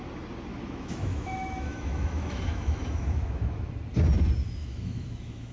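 Yokohama Blue Line 3000R subway train running between stations, heard inside the car: a steady low running rumble that grows louder about a second in, with faint high whining tones above it. About four seconds in comes a heavy thump with a deep boom, then a thin high whine falling slowly.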